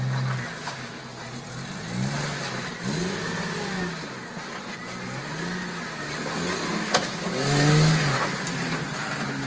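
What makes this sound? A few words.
jeep engine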